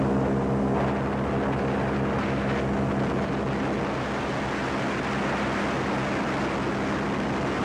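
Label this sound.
airboat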